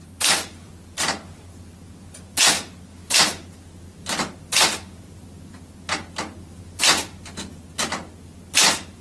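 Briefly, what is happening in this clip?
Manual typewriter typed slowly with two fingers.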